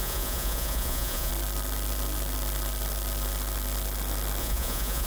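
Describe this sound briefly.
Steady electrical mains hum in the audio line, a low buzz with a row of higher overtones and a light hiss, unchanging throughout.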